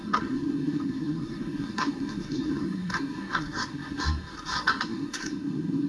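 A long pole saw working among cedar branches overhead: irregular sharp clicks, snaps and scrapes as the blade and pole catch on twigs, over a steady low background hum.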